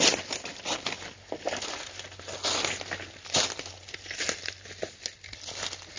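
Dry leaves and branches rustling and crackling in quick, irregular bursts as someone pushes on foot through dense forest undergrowth and leaf litter.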